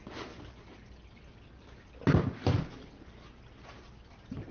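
A cut hard-foam insert being pulled out of a hard plastic case: light scuffing, then two sharp knocks about half a second apart a little over two seconds in, and a few small knocks near the end.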